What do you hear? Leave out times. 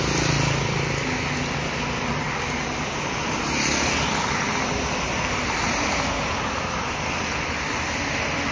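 Road traffic on a multi-lane street: cars, pickup trucks and motorbikes going by, each one swelling and fading over a steady traffic hum.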